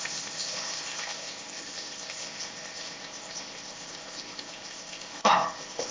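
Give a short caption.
Chopped onions frying in hot oil in a steel pot.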